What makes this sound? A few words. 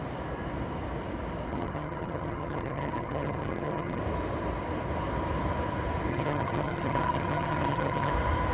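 freight train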